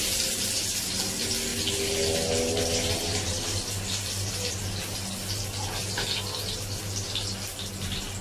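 Marinated lamb chops sizzling in a non-stick frying pan over a gas flame, with scattered crackles and spits as they are moved about the pan. A steady low hum runs underneath.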